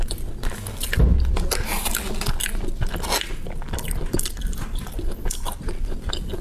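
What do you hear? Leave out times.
Macarons being bitten and chewed close to a clip-on microphone: a steady run of many short crackly clicks and crunches from the shells, with moist chewing sounds in between.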